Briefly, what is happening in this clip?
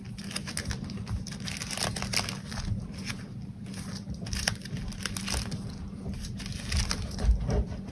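Sticker sheets rustling and stickers being peeled off their backing paper, in short irregular crinkly bursts with small clicks.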